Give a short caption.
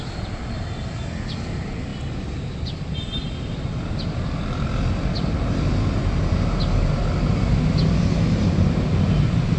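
Road traffic rumble building steadily louder as a motor vehicle approaches along the street.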